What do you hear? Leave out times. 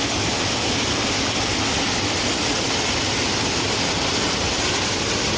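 Small waterfall cascading over rock ledges: a steady, unbroken rush of white water.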